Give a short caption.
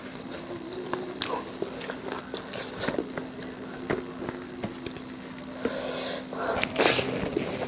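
A person eating by hand close to the microphone, chewing and crunching mouthfuls of raw leafy greens, with small wet mouth clicks and smacks throughout.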